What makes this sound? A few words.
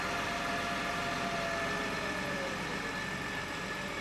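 tractor engine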